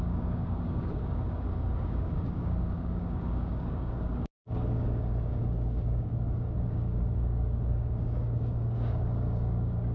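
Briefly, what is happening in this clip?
Steady running noise of a JR Kyushu 883 series electric train, heard inside the passenger cabin.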